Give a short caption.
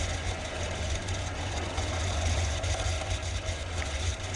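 Wind rumbling on the microphone of a handlebar-mounted camera on a moving bicycle, with rolling ride noise from the pavement.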